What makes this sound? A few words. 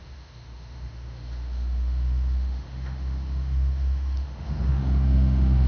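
vehicle engine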